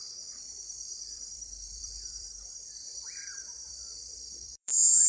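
Night chorus of crickets, a steady high-pitched trilling that gets suddenly louder near the end. A couple of faint curiango (common pauraque) calls come through, about three seconds in and again near the end.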